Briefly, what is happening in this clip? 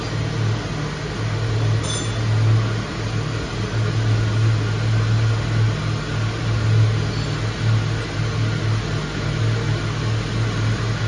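Steady low mechanical hum of workshop equipment.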